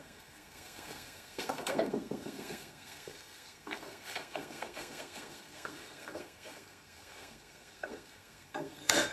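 Metal clinks, rattles and knocks as a machinist's bench vise on a plywood base is clamped to a wooden workbench and handled, with a rattling stretch about a second in and two sharp metal clacks near the end.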